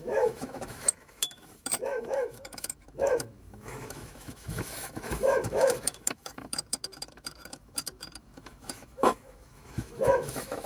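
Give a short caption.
Open-end wrench clicking and clinking on the parking-brake cable adjuster nut as it is turned to take up slack in the handbrake cables.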